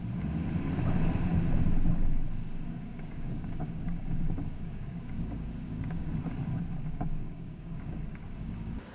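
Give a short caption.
Off-road vehicle crawling over a rough dirt trail in four-wheel drive.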